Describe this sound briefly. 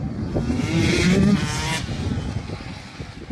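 Dirt bikes, one of them a KTM 150 SX two-stroke, revving hard over rough ground, their engine pitch wavering up and down.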